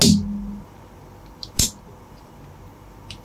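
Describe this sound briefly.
Plastic Lego-type bricks and minifigure parts clicking and snapping together as they are handled and fitted.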